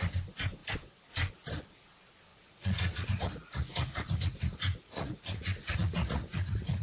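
Typing on a computer keyboard: quick runs of key clicks in bursts, with a pause of about a second partway through.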